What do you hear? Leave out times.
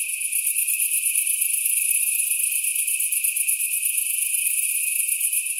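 Chorus of cicadas singing: a steady, high-pitched buzz that never lets up.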